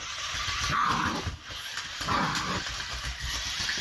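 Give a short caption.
Eight-week-old boxer puppy barking in short, high yaps.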